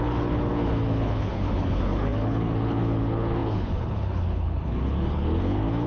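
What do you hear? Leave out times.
Polaris RZR side-by-side engine running under load while driving across sand.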